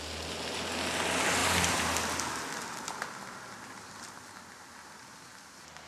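A Ford Focus driving past on a dirt road: engine hum and tyre noise swell to a peak about two seconds in, then fade as the car drives away.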